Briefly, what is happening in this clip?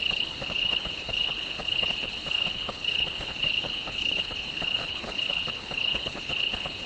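Night insects.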